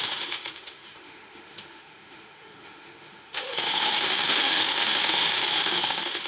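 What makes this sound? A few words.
sewing machine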